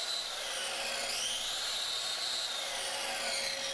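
Ryobi circular saw motor whining at speed. It dips about a second in, spins back up, then winds down as the trigger is let go. Under it, a 2 HP Armor All wet/dry shop vacuum runs with a steady hum.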